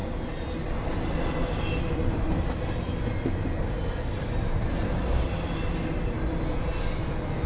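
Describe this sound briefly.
Double-stack intermodal well cars rolling past on steel wheels: a steady rumble and clatter on the rails with a constant hum. Brief high squeals from the wheels come now and then.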